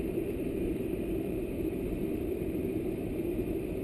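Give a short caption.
Boeing 747-400 cabin noise while taxiing: a steady hum of the jet engines at low taxi thrust, mixed with the cabin air system, heard from inside the cabin.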